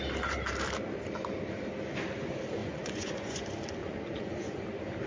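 A cat crunching dry kibble: scattered small crunches and clicks over a steady low background hum, with a brief low rumble in the first second.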